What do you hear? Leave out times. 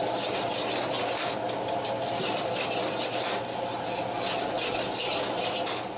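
Metal ladle stirring and scraping egg and rice around a wok over a gas flame, with sizzling, in two long spells. Sharp clanks of the ladle against the wok come between them. A steady low hum runs underneath.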